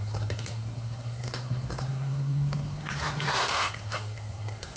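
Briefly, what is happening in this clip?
Cats crunching dry kibble, a scatter of small sharp crunches throughout.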